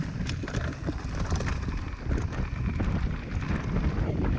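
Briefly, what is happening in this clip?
Mountain bike riding fast over a rough dirt trail: wind buffets the microphone over a steady rumble of tyres on dirt, with frequent knocks and rattles from the bike over stones and bumps.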